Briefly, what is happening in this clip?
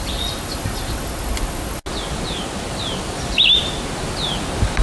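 Birds calling with short high chirps.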